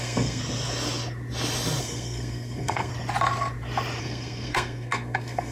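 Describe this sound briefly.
A person breathing close to the microphone.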